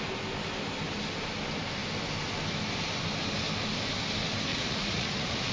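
Combine harvester running steadily in a corn field, heard from inside the cab: an even rushing drone with a steady low hum under it.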